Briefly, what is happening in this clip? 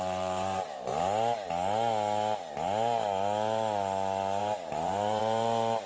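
A large STIHL chainsaw ripping a coconut log lengthwise.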